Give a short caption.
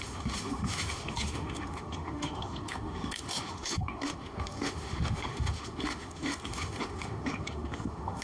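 Close-miked eating of chicken curry and rice by hand: irregular wet chewing and biting, with smacking lips and the squelch of fingers mixing the saucy rice.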